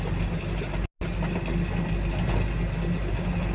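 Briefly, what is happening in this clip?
Truck engine running steadily, heard from inside the cab along with road noise.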